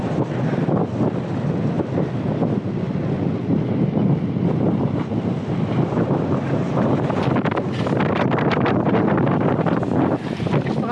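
Strong wind buffeting the microphone over the low running of a 4x4 vehicle as it drives across a mound of dirt and rocks on the track.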